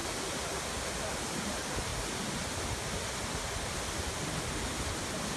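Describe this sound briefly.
A waterfall rushing steadily as a small cascade pours over rock into a plunge pool.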